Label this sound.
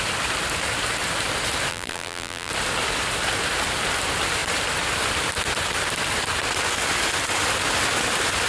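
rain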